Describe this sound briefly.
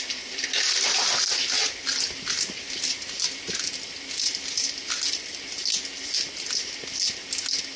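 Frilled dragon chewing its food.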